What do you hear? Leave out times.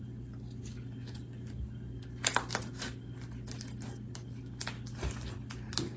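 Slime being kneaded, squeezed and stretched by hand, with clay pieces worked into it, giving irregular sticky clicks and pops.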